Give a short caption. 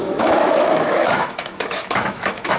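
Skateboard wheels rolling on rough asphalt in stretches, with many sharp clacks of the board snapping and landing.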